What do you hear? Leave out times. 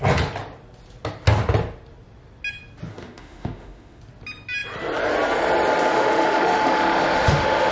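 Plastic laundry tub and wicker basket being handled, with scattered knocks and rustles.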